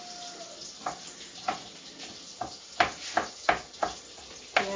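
Pasta sauce of onion and bell pepper sizzling in a pan while a spoon stirs it, scraping and knocking against the pan about nine times, more often in the second half.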